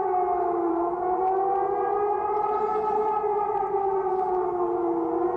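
Emergency alert civil-defence siren wailing continuously, its pitch sagging slightly and recovering twice. The recording sounds distant and spacious, as if echoing through a whole city.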